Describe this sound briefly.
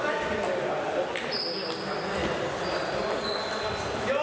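A few sharp clicks of a table tennis ball, echoing in a large hall, over indistinct chatter.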